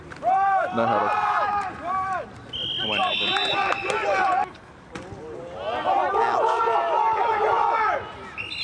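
Football players and spectators shouting and cheering over one another during a play. Short, steady, high referee's whistle blasts come about two and a half seconds in and again near the end.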